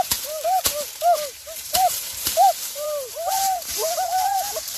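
Many short, arching animal calls, repeated a few times a second and overlapping, over the crackle of dry sugarcane leaves and sharp knocks of a knife hacking sugarcane stalks.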